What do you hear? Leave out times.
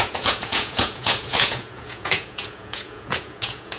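A deck of tarot cards being shuffled by hand.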